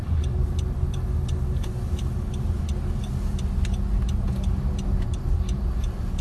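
Car cabin with the engine idling as a steady low hum, and an indicator relay ticking evenly about three times a second.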